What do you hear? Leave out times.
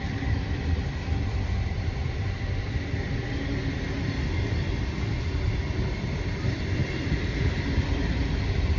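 A long passenger train of Trenitalia coaches passing close by through the station at speed.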